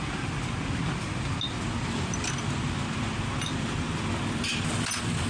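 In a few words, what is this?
metal tools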